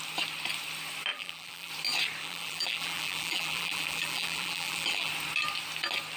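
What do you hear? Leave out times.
Metal spatula stirring and scraping against a wok of onions, chillies and spices frying in oil, over a steady sizzle. The scrapes come thick and irregular.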